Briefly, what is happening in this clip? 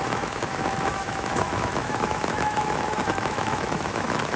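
Heavy rain falling steadily on wet stone paving, an even downpour hiss that keeps up without letting off.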